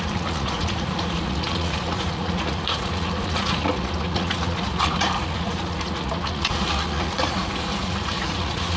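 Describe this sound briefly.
Marinated chicken cooking in butter in a nonstick pan.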